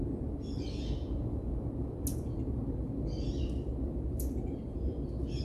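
Marmosets calling: two short, sharp high-pitched chirps about two seconds apart, between softer bouts of high twittering.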